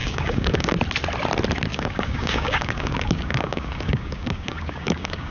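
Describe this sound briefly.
Shallow muddy water running and splashing through a mosquito-net fish trap while the net is hauled by hand, with many sharp, irregular splashes and clicks.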